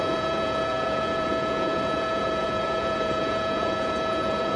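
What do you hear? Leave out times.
Steady machine noise with a constant high whine over a rushing drone, unchanging throughout, like the cabin noise of a helicopter.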